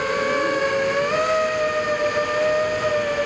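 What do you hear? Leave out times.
Motors and propellers of a Martian II FPV quadcopter whining steadily in flight, heard through its onboard camera.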